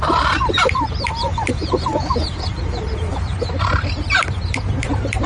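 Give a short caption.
Young bantam roosters crowing several times.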